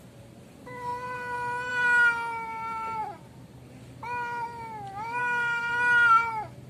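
Two long, drawn-out yowls from rival tomcats squaring off nose to nose: the threat caterwaul of males contesting territory. The second yowl dips in pitch midway and rises again.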